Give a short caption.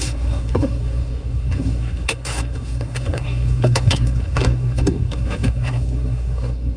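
Plastic wiring connectors and a truck's instrument cluster being handled and pushed into place: scattered clicks, taps and rattles, over a steady low rumble.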